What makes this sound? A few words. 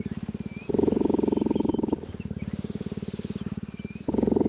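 cheetah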